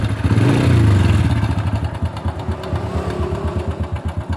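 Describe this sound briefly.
A 2007 Honda Supra Fit's four-stroke single-cylinder engine idling with a rough, ticking 'kletek-kletek' clatter around the cylinder head, revved up briefly several times. The clatter is typical of a noisy cam chain, which the mechanic goes on to find very slack.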